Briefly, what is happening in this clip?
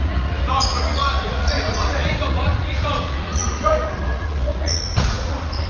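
Basketball game sounds in a large echoing gym: a ball bouncing on the hardwood court, sneakers giving short high squeaks, and players and spectators calling out.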